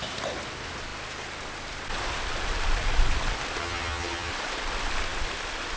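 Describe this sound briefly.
Small waterfall cascading over rocks.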